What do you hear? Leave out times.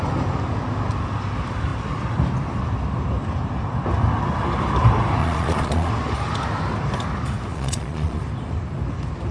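Heritage railway carriage running along the line: a steady rumble of wheels on rails, with faint clicks and rattles.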